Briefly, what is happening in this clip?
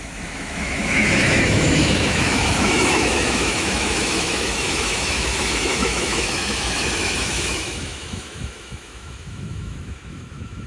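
SNCF BB 75000-class diesel locomotive passing close by with a train of tank wagons.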